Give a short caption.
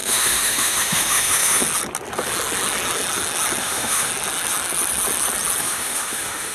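Small inner-spool spinning reel giving a rapid, steady ratcheting clicking while a hooked fish is played on light line.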